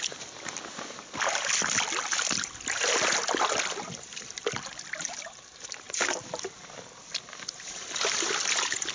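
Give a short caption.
Water splashing and sloshing in irregular surges, with trickling and dripping, as a fish keepnet is shaken out and lifted in shallow lake water to release the catch.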